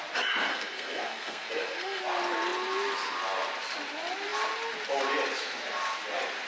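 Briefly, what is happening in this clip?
Indistinct voices of people talking in a room.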